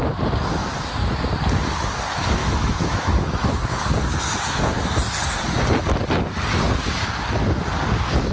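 Strong wind buffeting a phone's microphone in a steady rumbling roar, with road traffic passing in the lanes alongside.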